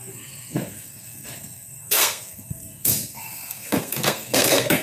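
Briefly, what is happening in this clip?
Plastic irrigation pipe and garden-hose fittings being handled, cut and pushed together against a plastic tub: irregular clicks, knocks and rustles, with a few sharper knocks.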